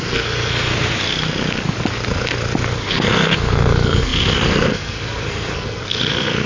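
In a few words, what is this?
cat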